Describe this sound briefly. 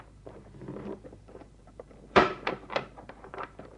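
Mahjong tiles clicking and clacking against each other and the tabletop as they are handled.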